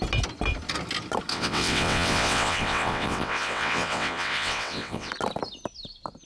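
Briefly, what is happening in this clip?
Miniature clay bricks sliding and clattering out of a tipping toy trailer onto sand.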